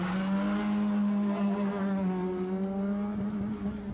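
A modified car's engine revved hard and held at high revs, the note climbing slightly at first and then staying steady.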